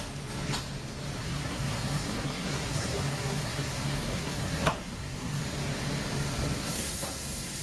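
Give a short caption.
Kautex continuous extrusion blow molder cycling.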